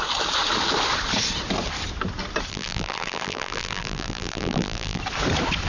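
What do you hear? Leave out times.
Hooked bass splashing at the water's surface as it is fought beside the boat.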